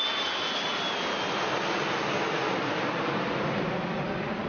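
Jet engines of two Boeing 737s flying overhead in close formation: a steady roar with a high whine that fades within the first second or two, the sound growing deeper as the jets pass.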